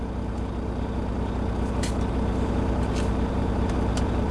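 Volvo VNL semi truck's diesel engine idling with a steady low rumble, ready for a parked DPF regeneration. A few faint short clicks sound over it.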